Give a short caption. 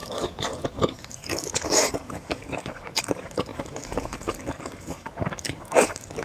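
Close-miked eating: slurping thick noodles in chili sauce and wet, open-mouthed chewing, a dense run of quick smacking clicks.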